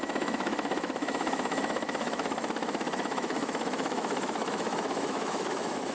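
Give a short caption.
Mi-8 helicopter close by, hovering low to land on snow: loud, steady rotor and turbine noise with a fast rotor chop.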